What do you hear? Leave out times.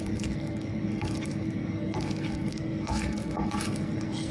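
Metal spoon and wooden chopsticks clicking and scraping against a ceramic bowl while stirring instant noodles into thick black bean sauce, with soft wet sounds from the sauced noodles.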